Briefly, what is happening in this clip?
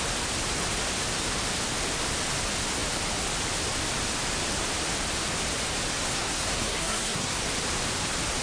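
Steady pink noise: an even, unchanging hiss like the static of a radio not tuned to a station.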